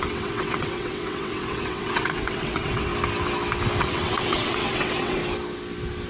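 Small electric motor and gears of an RC crawler truck whining at a steady pitch, with a hiss and scattered clicks of tyres crunching over dirt and grit that grows louder as the truck passes close, then drops away suddenly about five seconds in.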